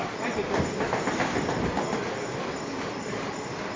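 Boxing padwork: a quick run of sharp slaps and knocks from punches landing on the trainer's pads and from footwork on the ring canvas, over a steady rolling rumble and crowd chatter.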